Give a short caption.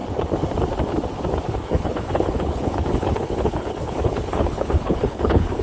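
Wind buffeting the microphone over the rumble of a moving car, a steady crackling rush with no pauses.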